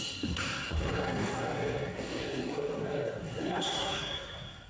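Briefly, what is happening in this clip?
Badminton rally in a reverberant sports hall: rackets strike the shuttlecock over and over, each hit a sharp crack, some with a short high ping, along with footfalls on the wooden court.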